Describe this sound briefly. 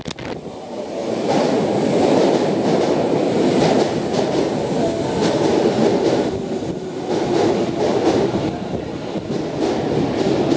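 Osaka Municipal Subway Chuo Line electric train rolling slowly into the station alongside the platform. A steady running rumble with scattered clicks as the wheels pass over the rail joints.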